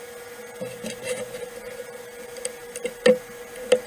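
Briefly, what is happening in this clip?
Light clicks and knocks of thin scroll-sawn wooden letters being handled and set down on a board.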